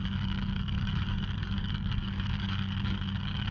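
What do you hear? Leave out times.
Ultralight aircraft's engine and propeller running steadily in flight, heard inside the cockpit with rushing airflow.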